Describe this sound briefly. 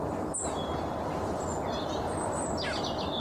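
Wild birds calling around open water: scattered short, high chirps and calls over a steady low background hum.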